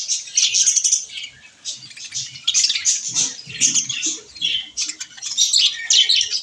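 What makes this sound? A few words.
budgerigar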